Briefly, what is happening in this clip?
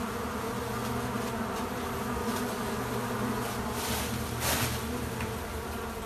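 Honey bee colony buzzing steadily, an exposed hive in an opened wall, with a few short knocks and clicks from work on the wall.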